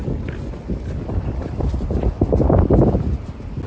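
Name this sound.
wind noise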